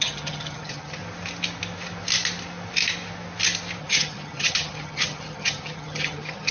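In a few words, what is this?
pepper grinder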